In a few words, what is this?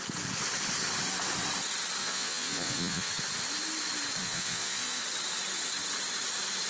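ambience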